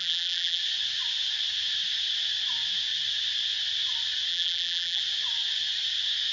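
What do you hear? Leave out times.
Steady high-pitched drone of an insect chorus.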